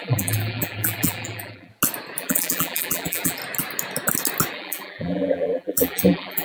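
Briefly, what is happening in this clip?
Typing on a computer keyboard.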